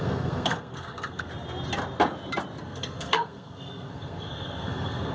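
A metal ladle clinking and knocking against a steel pot several times while serving bhaji, one knock ringing briefly. Steady street noise runs underneath.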